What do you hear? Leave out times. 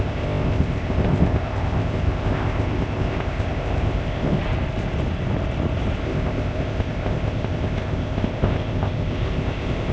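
Steady rushing wind noise on the microphone, with a faint steady hum running under it.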